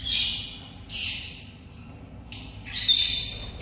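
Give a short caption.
Caged birds squawking: harsh, raspy calls in short bursts that come in irregular runs, with brief quiet gaps between them.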